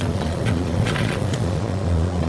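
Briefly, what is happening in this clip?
Plastic gold pan being dipped and swirled in a tub of water: small irregular splashes, drips and gritty clicks as blonde sand is washed off the black-sand concentrate, over a low steady hum.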